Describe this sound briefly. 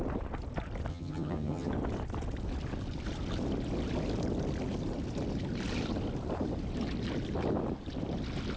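Steady wind buffeting the microphone, over the sloshing and splashing of feet and a basin moving through ankle-deep sea water.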